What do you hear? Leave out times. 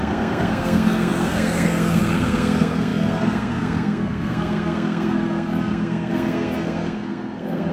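Road traffic.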